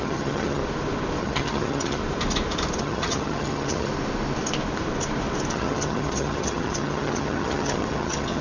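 Scissors cutting through the punch needle fabric: a run of quick, irregular snips that starts about one and a half seconds in.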